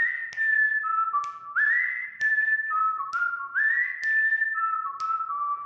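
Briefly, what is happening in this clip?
Whistled outro tune in three phrases, each sliding up to a high note and stepping down.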